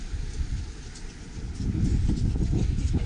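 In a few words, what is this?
wind noise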